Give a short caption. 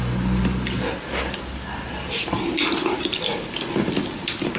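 Close-up eating sounds.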